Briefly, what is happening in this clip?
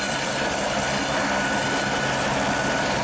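Airbus Helicopters AS355N twin-turbine helicopter running on the ground with its rotors turning: a steady, unchanging turbine whine with two high held tones over the beat and rush of the rotor blades.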